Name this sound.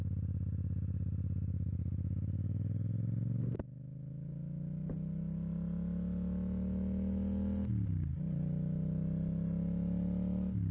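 motorcycle engine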